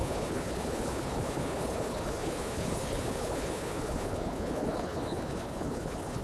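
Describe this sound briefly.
Steady rushing open-air ambience over a field.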